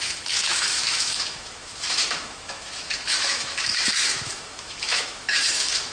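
Plastic-wrapped surimi sticks dropped a few at a time into a pot of water: about six short, faint bursts of splashing and wrapper crinkling.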